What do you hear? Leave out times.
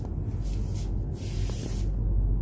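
Several short bursts of hissing, rustling noise over a steady low rumble.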